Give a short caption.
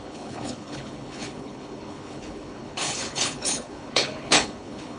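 Cutlery and dishes clinking and scraping.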